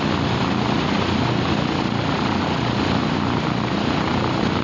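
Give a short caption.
Twin seven-cylinder radial engines of an Avro Anson running steadily at low power on the ground, propellers turning.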